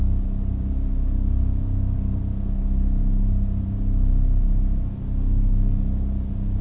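A low, steady humming drone that swells and fades every second or so.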